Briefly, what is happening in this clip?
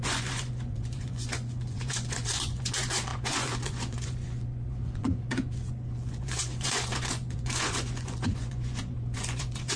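Foil trading-card pack wrappers being torn open and crinkled by hand, in short irregular bursts of tearing and crinkling, over a steady low hum.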